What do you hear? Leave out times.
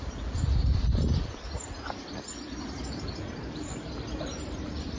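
Outdoor ambience of small birds chirping over and over, with gusts of wind buffeting the microphone.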